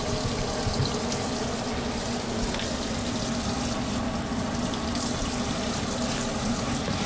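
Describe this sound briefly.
Kitchen faucet running steadily into the sink, with a few light knocks from handling the breading bowl.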